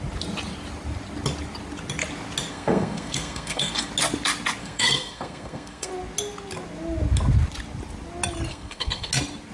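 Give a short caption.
Metal spoon and fork clinking and scraping against ceramic plates and bowls while eating, in irregular taps.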